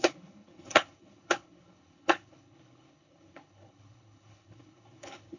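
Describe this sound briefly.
Kitchen knife cutting apples on a cutting board: sharp, irregular knocks of the blade striking the board, coming in clusters.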